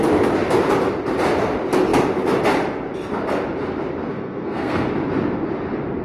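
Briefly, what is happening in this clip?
Kawasaki R143 subway train departing: its wheels clack rapidly over the rail joints as the cars pass.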